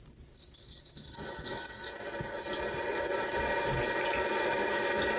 Sound effects > Human sounds and actions
Someone urinating in a toilet.